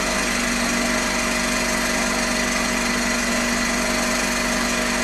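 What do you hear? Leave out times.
A steady, machine-like buzzing drone: several held tones over an even hiss, unchanging in level.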